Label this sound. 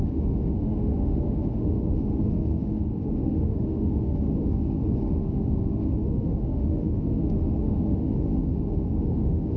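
jet engine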